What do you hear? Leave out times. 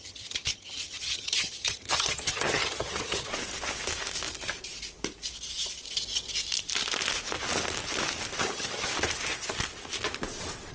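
Old reformed gym chalk blocks crushed and crumbled in the hands, a dense dry crunching and crumbling as the chalk breaks up into powder. A few sharper cracks stand out as harder chunks snap.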